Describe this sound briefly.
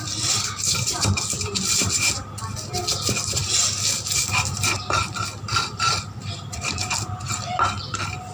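Stone pestle grinding chillies, garlic and salt in a stone mortar (cobek and ulekan).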